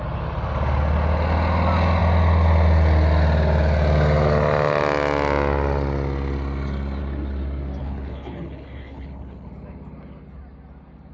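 A biplane's radial engine and propeller on a low fly-by, growing louder, passing overhead about five seconds in, then fading away.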